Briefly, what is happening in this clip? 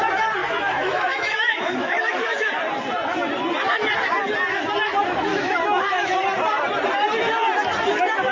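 A crowd of many people talking at once: a dense, steady babble of overlapping voices, none standing out.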